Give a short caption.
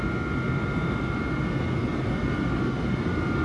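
Siemens ACS-64 electric locomotive standing with its cooling blowers running: a steady whir over a low rumble, with two high, even whining tones.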